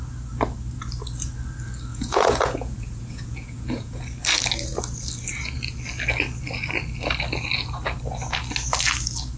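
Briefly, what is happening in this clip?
A person eating close to the microphone: scattered bites and chewing sounds with a few louder crunches.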